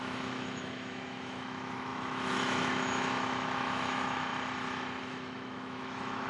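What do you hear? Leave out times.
Grove rough-terrain crane's diesel engine running steadily while it holds a suspended steel load, with a few swells in engine noise.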